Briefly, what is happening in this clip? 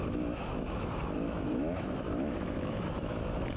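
Off-road motorcycle engine running and revving up and down again and again, as on a trail ride, over a steady rush of wind noise.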